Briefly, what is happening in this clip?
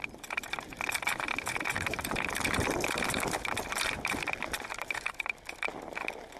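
Mountain bike riding down a snow-covered trail.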